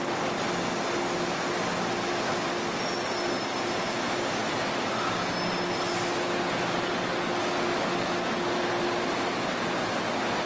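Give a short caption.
MTR electric metro train running through a station platform without stopping.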